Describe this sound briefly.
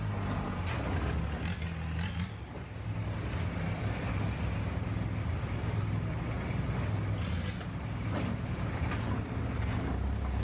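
An engine running steadily with a low hum, with a few short knocks over it.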